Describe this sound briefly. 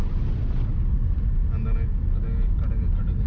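Car driving on a rough unpaved road, heard from inside the cabin: a steady low rumble of engine and tyres.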